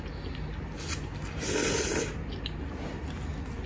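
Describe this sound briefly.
Someone eating spicy instant ramen.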